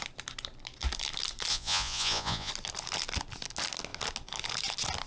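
Foil wrapper of a Yu-Gi-Oh booster pack being torn open and crinkled by hand, a run of irregular crackling rustles.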